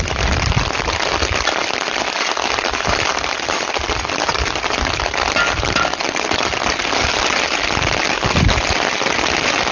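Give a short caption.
Heavy rain falling, a steady hiss, with a few sharp cracks or knocks over it.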